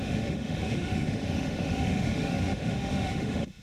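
Steady rumble of a moving vehicle, heard from inside it, that cuts off suddenly near the end.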